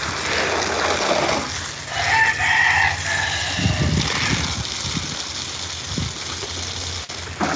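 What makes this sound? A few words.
rooster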